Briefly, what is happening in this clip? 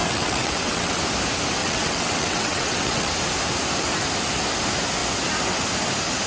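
Shifen Waterfall, a broad curtain of water falling over rock ledges into a pool, making a steady, unbroken rushing sound.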